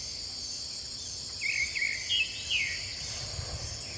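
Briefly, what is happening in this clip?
A steady chorus of crickets and other insects.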